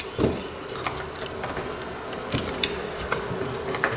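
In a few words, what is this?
knife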